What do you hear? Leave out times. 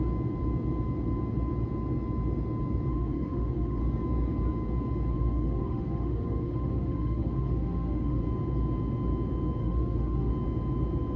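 Airbus A321neo's CFM LEAP-1A turbofan heard from the cabin during the climb after takeoff: a steady deep rumble with a constant high whine over it.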